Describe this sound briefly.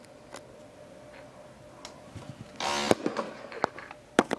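Irregular sharp clicks and knocks of an iPod touch and its hard plastic battery case being handled.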